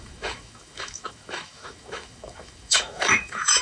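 A person chewing food close to the microphone: soft, quick mouth sounds, then three louder sharp smacks or crunches about three seconds in.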